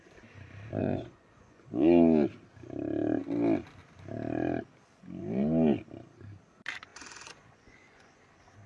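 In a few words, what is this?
animal call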